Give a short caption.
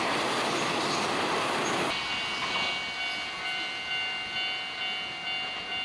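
A Hanshin red-bodied express train passes close by with loud wheel and track noise. This cuts to a Japanese level-crossing warning bell ringing in a steady, even repeating pattern.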